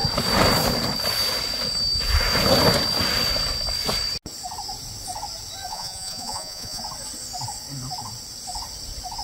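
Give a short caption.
Insects trilling steadily and faintly.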